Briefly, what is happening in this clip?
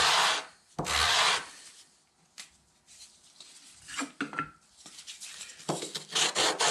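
A wooden piece sanded by hand, rubbed back and forth on a sheet of sandpaper laid flat on the bench. A few slow separate strokes come first.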